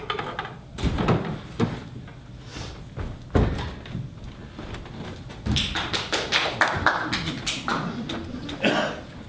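Knocks and thuds of actors moving about a stage set, a few separate ones first, then a quick run of clicks and taps in the second half.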